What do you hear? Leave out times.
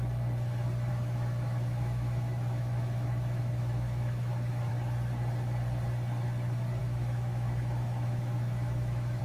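Hot air rework gun blowing steadily onto a laptop logic board's display connector to melt its solder for removal: a constant hum with airflow hiss, unchanging throughout.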